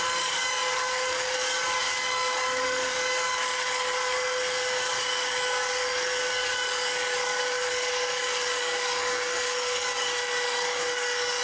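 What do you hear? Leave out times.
Small 12-volt electric winch motor running steadily with a constant whine, reeling in cable to hoist a steel-framed dump box up over a pulley, powered by a small motorcycle battery.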